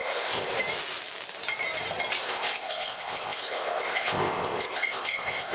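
Glass bottles clinking and smashing on the street in a dense run of sharp impacts with short ringing glass tones, over a constant noisy din.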